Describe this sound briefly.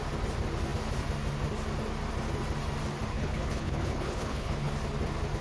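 Large vertical band sawmill cutting a slab lengthwise from a big hardwood log: steady, loud machine and blade noise with a low hum underneath, without a break.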